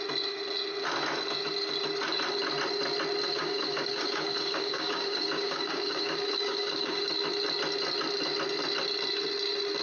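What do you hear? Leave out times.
Slitting saw on a milling machine cutting through a metal ring: a loud, steady high tone from the spindle and saw over a fast, even chatter of teeth biting the metal.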